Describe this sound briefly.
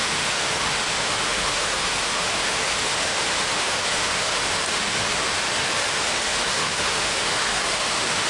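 Steady rain, an even hiss with no separate drops or strokes standing out.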